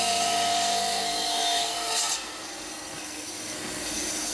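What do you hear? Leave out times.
CNC five-axis bridge saw's blade cutting a stone slab: a loud hissing grind over a steady motor whine.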